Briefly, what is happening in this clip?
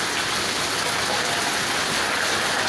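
Heavy rain pouring down and hissing steadily on the street and porch surfaces.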